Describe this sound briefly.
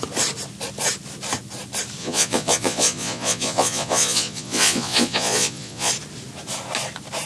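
A cloth wiping and rubbing over the body of a Panasonic HMC-152 camcorder in short, irregular scratchy strokes, working into its small parts.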